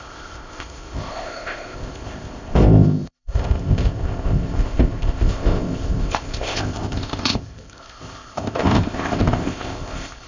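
A single heavy thunk at a scrap van about two and a half seconds in. After a brief cut-out comes a steady low rumble with scattered knocks and clatter.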